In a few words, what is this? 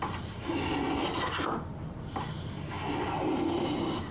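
spokeshave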